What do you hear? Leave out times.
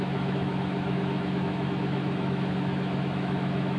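Steady low hum with several pitched tones, unchanging throughout, under a faint hiss.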